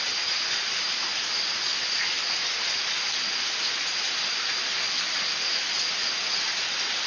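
Steady hiss of rain falling, with a continuous high-pitched insect trill running through it.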